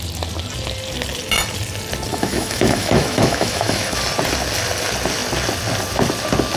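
Garlic frying gently in browned butter and oil in a pan, a soft steady sizzle, with a utensil stirring and a few light knocks and scrapes against the pan.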